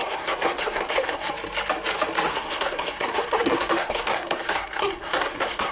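Wire whisk beating water with dissolved sugar, yeast and salt in a plastic bowl: fast, even strokes of clicking and sloshing.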